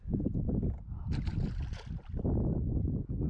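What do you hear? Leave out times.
Water splashing and sloshing close to the microphone as a small largemouth bass is let go back into the lake at the rocks, with a low, uneven rumble over it.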